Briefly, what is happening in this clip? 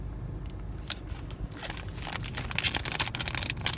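An iPhone 12 mini box's packaging being handled and unwrapped.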